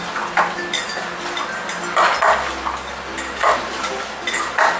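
Stainless steel bowl knocking and clinking as a ball of oiled dough is pressed and kneaded in it: about five separate sharp knocks, the loudest a little past two seconds in.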